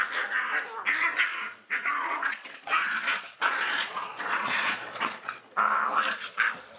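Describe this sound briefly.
Dogo Argentino puppies growling in a rapid string of short bursts as they play-fight around their mother.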